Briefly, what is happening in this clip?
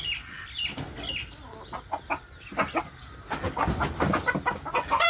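Domestic chickens clucking in a coop.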